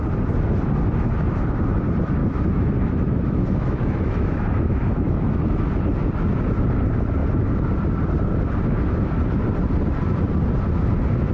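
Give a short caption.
Steady road and tyre noise of a car cruising at freeway speed, with a faint steady whine above it.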